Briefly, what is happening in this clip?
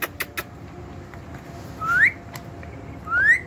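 Four short clear whistles: two held nearly level.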